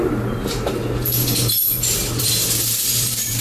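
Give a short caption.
Metal clinking and rattling as hardware is handled.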